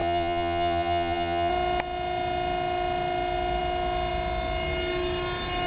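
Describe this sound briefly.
Hydraulic power unit of a tensile test bed running with a steady whine as it loads a steel strand toward failure.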